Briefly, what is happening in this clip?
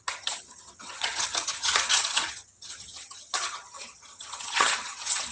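Stiff plastic tape-wire (pattai wire) strips rustling and crinkling in irregular bursts as they are threaded, bent and pulled through a woven tray.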